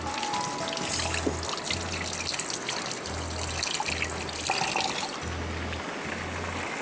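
Chicken pieces deep-frying in a pan of hot oil: a steady crackling sizzle with a few sharp pops.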